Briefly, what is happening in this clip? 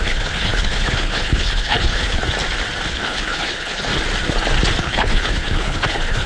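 Mountain bike rolling fast down a rocky dirt track: tyres crunching over gravel and stones, with frequent small knocks and rattles from the bike, over a constant low rumble of wind on the microphone.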